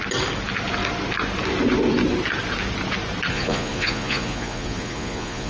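Mouthful of crunchy muesli being chewed, a string of small crunches and clicks, with a metal spoon clinking against the bowl; the sharpest click comes about half a second in, and the crunching stops about a second before the end.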